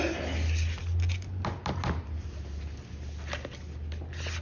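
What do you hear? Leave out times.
A metal spoon scraping Cool Whip out of a plastic tub and dropping it into a mixing bowl.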